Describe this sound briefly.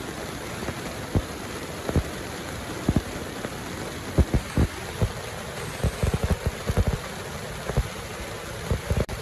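Kwik Lok bag-closing machine running amid packing-line machinery: a steady mechanical noise with frequent irregular clicks and knocks.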